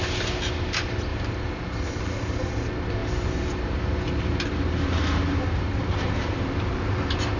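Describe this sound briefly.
An aluminium stepladder being handled and set up on a concrete pavement.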